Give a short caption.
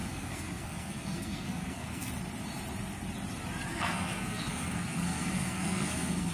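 A steady low background rumble, engine-like.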